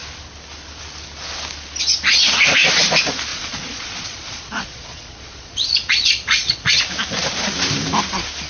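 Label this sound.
macaque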